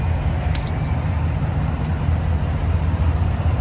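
Steady low vehicle rumble with a light rustle about a second in.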